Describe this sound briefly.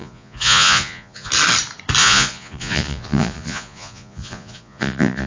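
Adhesive tape runner drawn across the backs of cardstock mats.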